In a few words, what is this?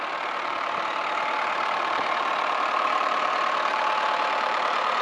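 tractor engine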